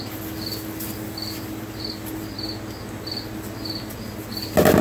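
A cricket chirping steadily about twice a second over a low steady hum, with a brief loud noise near the end.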